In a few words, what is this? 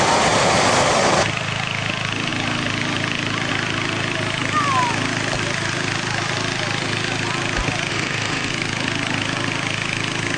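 balloon burner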